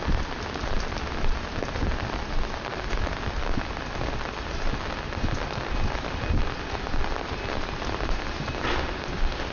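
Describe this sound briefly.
Heavy rain falling steadily, with many close individual drops landing as short clicks and low thumps over the dense hiss of the downpour.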